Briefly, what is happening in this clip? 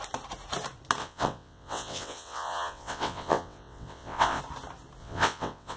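Plastic CD jewel cases being handled: irregular clicks and knocks as the cases are pulled out of a box set and set down against each other and the table, with rustling between them.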